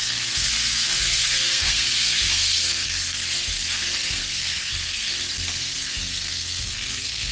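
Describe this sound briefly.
Pork back ribs searing in butter and olive oil in a nonstick frying pan, a steady sizzle as their surfaces brown.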